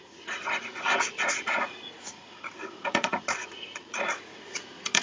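Writing by hand on paper: faint scratching strokes of a writing tip, in several bursts with short pauses between them, as a word is written out.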